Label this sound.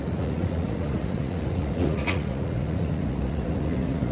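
ship machinery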